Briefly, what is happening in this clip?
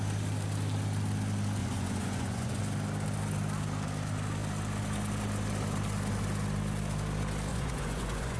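Diesel engine of a steel river barge passing close by, a steady low drone, over water splashing from the jets pouring off its hull.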